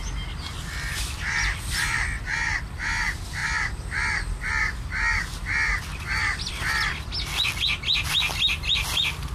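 A crow cawing over and over in evenly spaced harsh calls, about two to three a second. In the middle the caws give way to a quicker run of about eight shorter, higher-pitched calls, and three more caws follow near the end.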